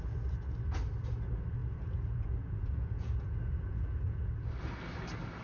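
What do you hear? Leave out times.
Sleeper train running along the track, heard from inside the carriage: a steady low rumble with a few sharp clicks.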